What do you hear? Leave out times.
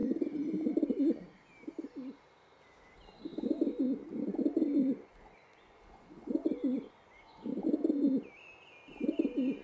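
Pigeons cooing.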